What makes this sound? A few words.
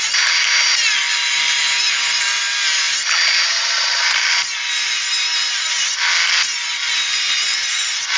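table saw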